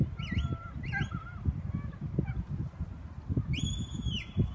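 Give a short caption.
Geese honking: several short high calls that bend in pitch.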